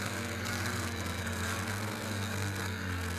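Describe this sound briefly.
FPV quadcopter's electric motors and propellers whirring as heard from the drone's own onboard camera, the pitch dropping and rising a few times as the throttle changes.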